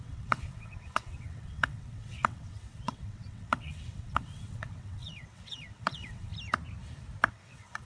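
Sharp clicks repeating evenly, about three every two seconds, over a low rumble. Several short bird chirps falling in pitch come in about two-thirds of the way through. The sound cuts off abruptly near the end.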